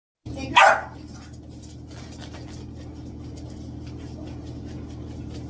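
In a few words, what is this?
dog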